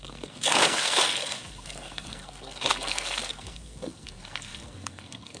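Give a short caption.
A large pike thrashing at the surface beside a boat as it is hand-landed, throwing up water in several splashes.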